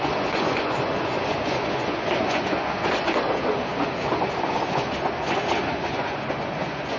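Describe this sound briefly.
Stainless-steel SNCF passenger coaches rolling past, their wheels clattering over rail joints in an uneven run of sharp clicks.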